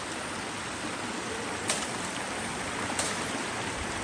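Steady rush of a river stream, with three sharp cracks of dry bamboo being pulled and snapped, the first about two seconds in and then about one every second and a bit.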